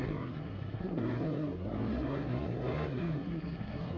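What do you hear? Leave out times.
Onboard sound of a Yamaha YFZ450 race quad's single-cylinder four-stroke engine under hard riding. The pitch rises and falls again and again as the throttle is opened and closed, with occasional knocks and clatter from the machine.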